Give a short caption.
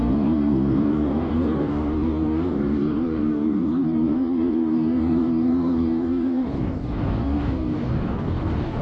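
2024 Kawasaki KX450X's 450 cc four-stroke single-cylinder engine at race pace, revving up and down through the gears again and again, with a few brief drops off the throttle.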